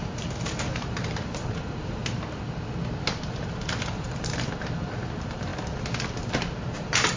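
Plastic sous vide bag of apple slices crinkling, with scattered small clicks as its zip seal is worked shut. Six and a half seconds in, the bag is shaken hard: a sudden loud, continuous rustle of plastic with the apple pieces tumbling inside.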